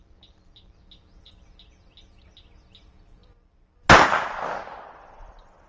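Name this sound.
pistol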